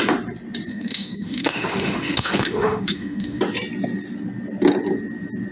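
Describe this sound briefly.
Irregular clicks, clinks and knocks of a pair of metal pliers being picked up and handled.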